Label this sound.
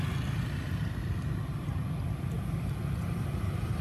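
motor vehicle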